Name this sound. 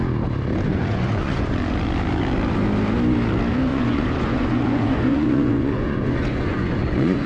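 dirt bike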